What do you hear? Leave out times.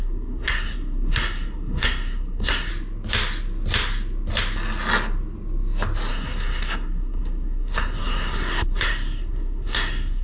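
Knife chopping cucumber and green pepper on a wooden cutting board.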